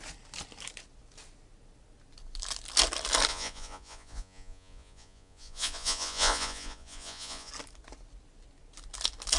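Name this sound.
card pack wrapper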